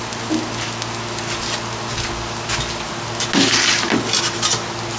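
Hot Blackstone griddle top sizzling and crackling softly with oil residue just after its burners are shut off. A sharp click comes about three and a half seconds in.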